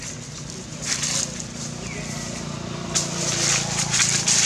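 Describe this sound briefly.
Dry leaf litter crackling and rustling as macaques move and handle leaves on the ground, with four short high calls that fall in pitch scattered through it.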